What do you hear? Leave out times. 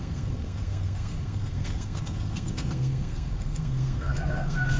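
Two mating cats scuffling on a tiled floor: faint scattered taps and clicks over a low hum.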